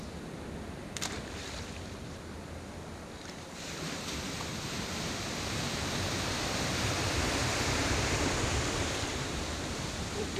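Sea surf rushing and breaking beside a breakwater, with wind on the microphone. The rush swells from about three and a half seconds in as a wave breaks and is loudest a few seconds later.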